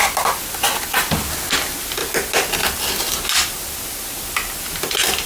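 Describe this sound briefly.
Leather being cut by hand with heavy scissors and a snap-off utility knife.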